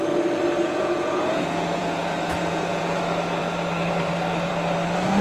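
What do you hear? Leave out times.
High-performance blender running steadily while oil is drizzled in through the lid to emulsify a pea and dill purée into a creamy sauce.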